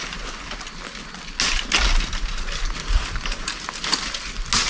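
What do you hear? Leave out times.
Dry twigs and thin branches of a fallen tree being gathered and snapped by hand for kindling.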